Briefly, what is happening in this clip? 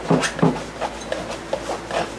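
Scattered short taps and knocks of painting tools being handled at the palette and easel.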